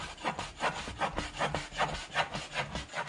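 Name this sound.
chopping knife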